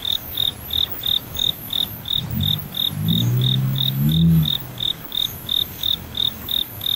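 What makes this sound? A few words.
cricket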